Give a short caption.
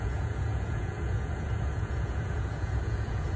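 Steady low rumble of an idling vehicle engine with street noise, no distinct event.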